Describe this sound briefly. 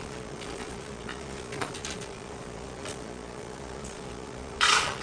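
Scattered light clicks and rustles.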